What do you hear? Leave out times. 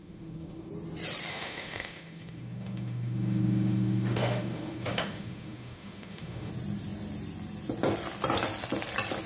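Green chillies and chana sizzling in hot oil in a steel kadai.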